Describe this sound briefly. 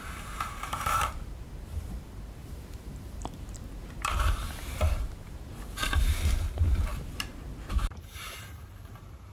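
Close-miked fingers running through and lifting long hair.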